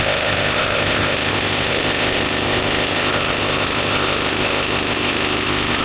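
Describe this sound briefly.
A 70mm film projector running.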